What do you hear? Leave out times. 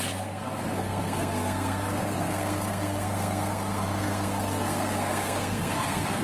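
The 61-horsepower four-cylinder turbo diesel of a 2008 John Deere 317 skid steer loader, running steadily as the machine is driven around.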